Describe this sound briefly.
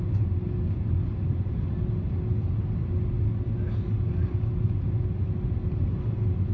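Airbus A340 airliner on approach, heard inside the passenger cabin: a steady deep engine and airflow rumble with a hum that creeps slightly up in pitch.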